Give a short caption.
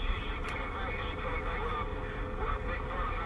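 CB radio receiver on AM hissing with heavy band noise and static, with faint, unintelligible distant voices mixed in; the band is too noisy for a clear contact.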